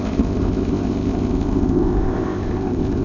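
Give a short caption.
Homemade Aardema-Braun 60-degree V12 engine, freshly rebuilt with new pistons, bearings and rings, running steadily on a test stand.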